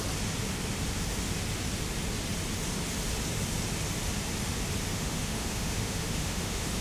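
Steady rushing noise of a portable gas camp stove burning under a pot of seawater at a rolling boil, blended with the wash of ocean surf.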